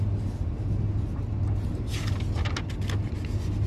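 Truck engine idling with a steady low hum, and a brief burst of paper rustling about two seconds in as the consignment slips are handled.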